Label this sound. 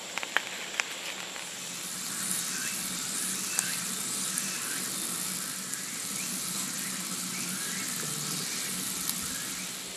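sizzling fish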